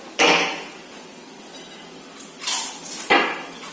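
Sharp knocks: a loud one about half a second in that fades over about half a second, then a brief rustle and a second, softer knock a little after three seconds in.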